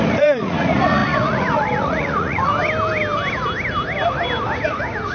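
A siren sounding in a fast up-and-down yelp, about three sweeps a second, starting about a second in, over a steady low rumble of street traffic.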